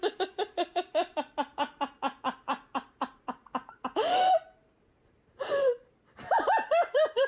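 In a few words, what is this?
laughter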